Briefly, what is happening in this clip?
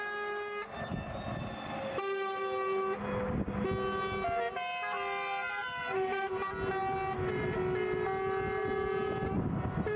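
Trucks driving past one after another and sounding their horns in repeated long blasts, some chords of several notes, over the rumble of engines and tyres.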